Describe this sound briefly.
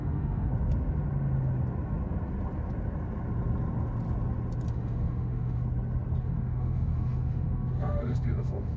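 A car's engine hum and road rumble heard from inside the cabin while driving, the hum drifting gently up and down in pitch with speed.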